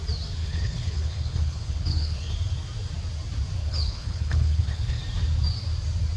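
A bird calling: short, high, downward-sliding notes repeated about every two seconds, over a steady low rumble.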